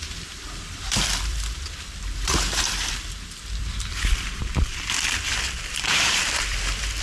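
Machete (bolo) slashing through leafy undergrowth: about six sharp swishing chops a second or so apart, with leaves and stems rustling between them.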